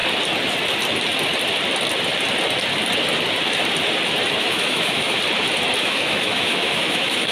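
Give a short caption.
Heavy rain falling steadily, splashing on a wet roof surface and on plastic plant bags and leaves.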